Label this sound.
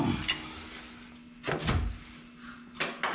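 hydraulic pump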